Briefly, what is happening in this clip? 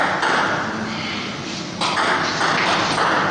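Table tennis ball bouncing on a hard surface.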